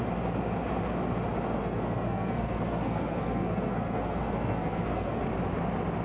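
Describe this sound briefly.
Steady drone of a Cessna 172's piston engine and propeller heard from inside the cockpit, with several low hums under a broad rush of airflow.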